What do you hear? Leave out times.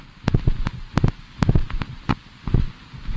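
A series of irregular sharp knocks and thumps, some in quick clusters.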